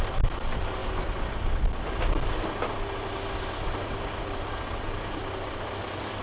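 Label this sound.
excavator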